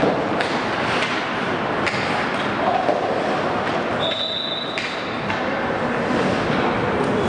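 Ice hockey play in an echoing indoor rink: a steady scraping hiss of skates on ice, broken by sharp clacks of sticks and puck several times. A brief high tone sounds about four seconds in.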